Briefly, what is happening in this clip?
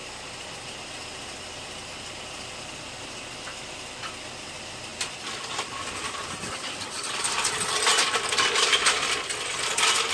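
Toyota Platz petrol engine running steadily at idle, with two louder spells of mechanical noise.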